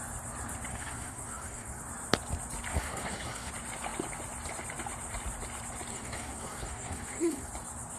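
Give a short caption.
Steady high-pitched chorus of insects chirring.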